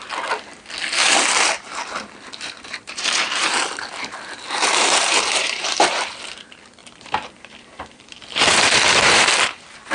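Packaging crinkling and rustling in several bursts as a food slicer is unwrapped, the loudest burst about eight and a half seconds in.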